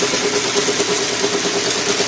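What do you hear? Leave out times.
Automatic high-speed toffee packing machine running steadily: a constant mechanical hum over an even machine noise, unchanging throughout.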